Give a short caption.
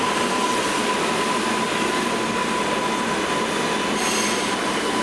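R142A subway train pulling into the station, its cars rolling past with a loud, steady rumble and rattle and a steady whine.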